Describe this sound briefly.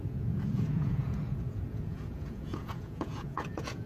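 Handling noise as hands work a paracord-wrapped knife handle and a small plastic compass on a carabiner: soft rubbing and a few sharp clicks.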